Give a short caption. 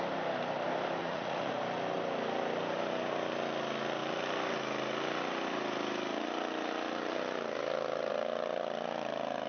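Small engines of 6x6 amphibious skid-steer ATVs running through deep mud, the pitch wavering up and down with the throttle.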